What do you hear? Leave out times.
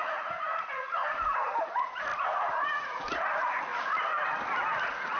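A pack of beagles baying together, many overlapping voices calling continuously: the sound of the pack running a rabbit's scent trail.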